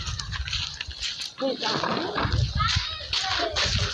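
Indistinct, broken-up human voices with no clear words, quieter than the dialogue around them, with a few short clicks.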